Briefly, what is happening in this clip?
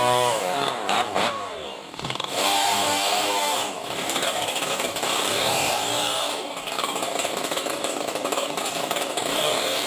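New West 588 two-stroke chainsaw, tuned up and run without a muffler, cutting into a tree trunk. Its engine pitch rises and falls repeatedly as it revs and takes load, with several brief drop-outs.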